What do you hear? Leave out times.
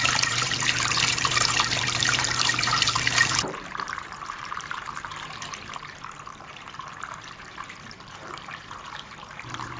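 Small tabletop fountains.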